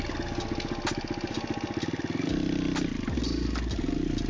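Kawasaki KLX140 dirt bike with a 170cc big-bore kit and BBR D3 exhaust, its single-cylinder four-stroke engine revving up and down repeatedly under throttle while riding, with a few sharp knocks.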